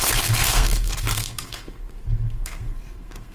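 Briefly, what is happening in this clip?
O-Pee-Chee Platinum hockey card box and its foil packs being torn open by hand: irregular tearing and crinkling of wrapper and foil, in two long spells with a short lull between.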